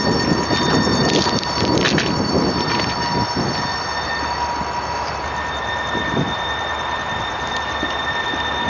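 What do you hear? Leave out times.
Freight train of covered hopper cars rolling slowly through a sharp curve, with a continuous rumble of wheels on rail and scattered clacks.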